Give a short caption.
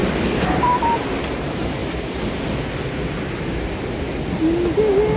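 Steady rushing of a fast mountain river.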